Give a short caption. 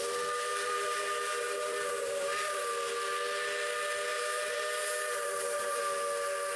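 Steam locomotive working, with hissing, chuffing steam.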